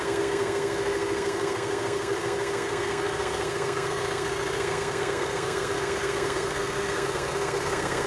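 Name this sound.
overlocker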